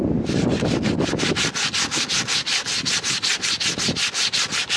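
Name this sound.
sandpaper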